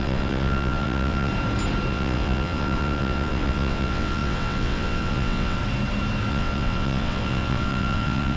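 Loud, steady drone of a ship's engine-room machinery running, a deep hum with a constant thin high whine over it.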